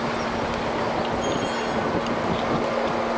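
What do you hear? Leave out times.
Wind buffeting the microphone.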